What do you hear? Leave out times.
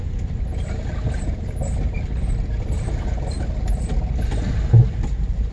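A steady low rumble heard inside the car's cabin, likely the engine idling while the boat is loaded onto the trailer.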